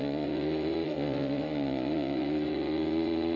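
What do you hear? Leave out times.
A DHZ Outlaw 160cc mini motard's single-cylinder engine at racing pace, heard from on board.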